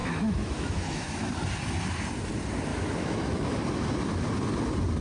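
Wind rumbling on the microphone over small waves breaking and washing up a sandy beach.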